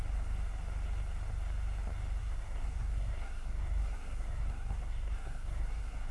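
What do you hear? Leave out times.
Steady low rumble of a Ferguson tractor engine pulling a plough through soil, with a couple of faint knocks late on.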